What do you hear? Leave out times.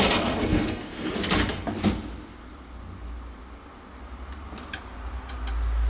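Old passenger elevator modernised by Ekmans Hiss.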